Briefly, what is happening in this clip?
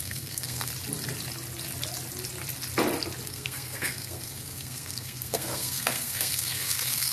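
Sliced onions sizzling in hot oil with cumin seeds in an aluminium kadai, with a few sharp clinks and scrapes of a steel spoon stirring against the pan.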